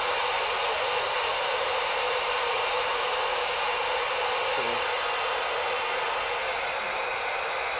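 Steady hiss of shortwave band noise from a software-defined radio receiver tuned to 14.255 MHz, in the 20-metre amateur band, in upper-sideband mode. No station can be heard over the static.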